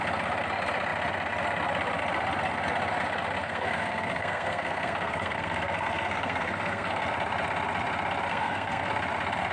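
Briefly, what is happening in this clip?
New Holland 3230 tractor's diesel engine running steadily, its cage-wheeled tractor bogged in deep mud.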